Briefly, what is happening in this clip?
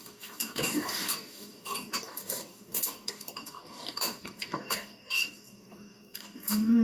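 Forks and spoons clinking and scraping against ceramic soup bowls in irregular taps, with noodles being slurped.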